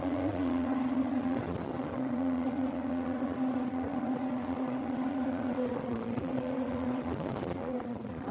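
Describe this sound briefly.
Outboard motor of an inflatable boat running at speed up a river rapid.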